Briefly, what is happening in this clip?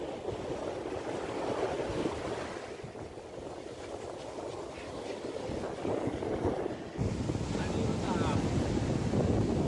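Sea surf breaking and washing up over sand, rising and falling in surges, with wind on the microphone.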